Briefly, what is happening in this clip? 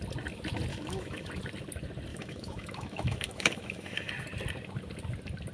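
Sea water lapping and trickling against the side of a small outrigger boat over a steady low rumble.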